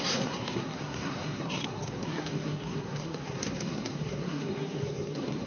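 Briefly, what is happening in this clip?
Steady outdoor background with a low hum, broken by a few brief crackling rustles.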